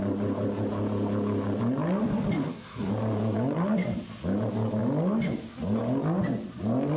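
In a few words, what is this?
jet ski engine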